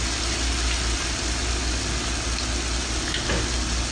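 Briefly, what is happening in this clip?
Tomato sauce sizzling faintly in a frying pan over a steady low hum, with a couple of faint clicks.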